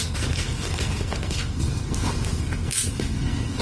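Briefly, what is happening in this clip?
Sharp clicks and clacks of a folding camp cot's jointed leg frames being fitted onto its canvas bed: a scattered handful of short knocks.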